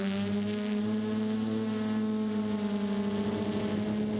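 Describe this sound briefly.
DJI F330 quadcopter's brushless motors and propellers buzzing steadily, heard from the camera on board, the pitch wavering as the throttle changes.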